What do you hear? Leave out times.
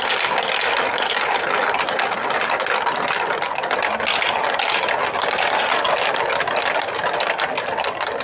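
Plastic balls rolling and clattering down a block-built plastic marble run's chutes, curves and funnel: a steady rattle made of many rapid clicks and knocks.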